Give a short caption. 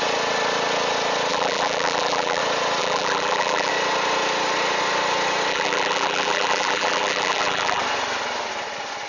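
Tractor engine running steadily at working speed while pulling a rear-mounted fertilizer applicator through a tilled field.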